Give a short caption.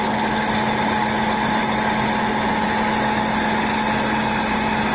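Metal lathe running steadily while it machines a 316 stainless steel part, a constant motor and gearbox hum with the cutting going on underneath.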